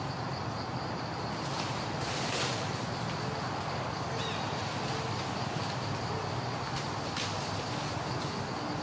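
Forest insects droning steadily on one high pitch over a soft outdoor hiss, with a brief louder noise about two seconds in and a sharp tick about seven seconds in.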